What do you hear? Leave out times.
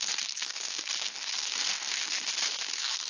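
Shiny plastic snack wrappers of Bimbo Nito packets crinkling and crackling as they are handled and turned over, a continuous busy rustle of small crackles.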